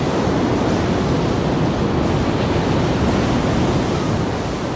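Heavy surf breaking and churning against a rocky shore, a steady rush of sea water.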